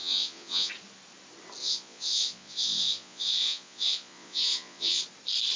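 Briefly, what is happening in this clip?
Merkur Progress adjustable double-edge safety razor, set at three and a half to four, scraping lathered stubble on a pass across the grain.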